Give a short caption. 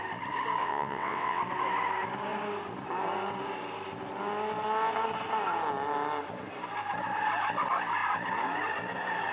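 Fiat Seicento's small petrol engine revving up and down as it is thrown round a tight slalom.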